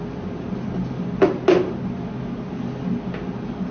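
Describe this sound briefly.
Short hard plastic clicks and knocks as a 3D-printed plastic window piece is pushed and worked into the 3D-printed plastic birdhouse body: a handful of sharp taps.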